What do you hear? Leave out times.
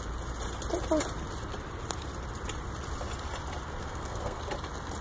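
Steady low rumble of wind and handling noise on a handheld phone's microphone while cycling.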